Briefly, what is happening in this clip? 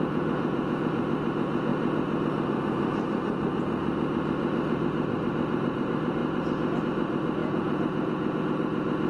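Steady engine sound of a 1:8 scale radio-controlled model truck carrying the microphone, running evenly with a fine, fast pulse.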